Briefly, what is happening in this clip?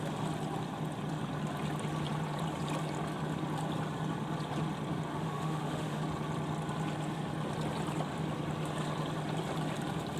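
Motorboat engine running at a steady pitch, a constant low drone that does not change over the whole stretch.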